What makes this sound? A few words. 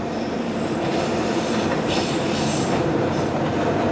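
train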